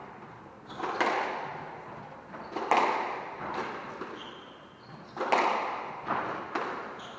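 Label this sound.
squash ball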